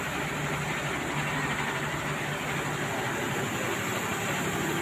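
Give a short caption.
Rice milling machine running: a loud, steady mechanical drone with a constant low hum.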